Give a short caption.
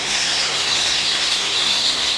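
Ground fireworks burning on a metal frame of wheels: a loud, steady hiss of fountains and sparks.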